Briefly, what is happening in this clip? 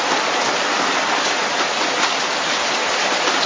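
Heavy rain falling steadily.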